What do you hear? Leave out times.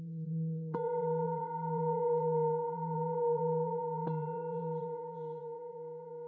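Metal singing bowl ringing with a low, slowly wavering hum.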